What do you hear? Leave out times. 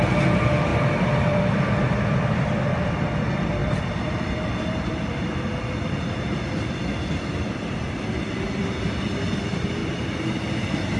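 Electric passenger train running past on the station track and pulling away.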